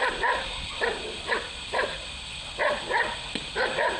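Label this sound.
dog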